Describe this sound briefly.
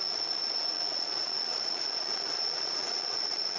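Steady mechanical hiss and hum of a powered-up Mazak VTC 20 BM Plus CNC vertical machining centre.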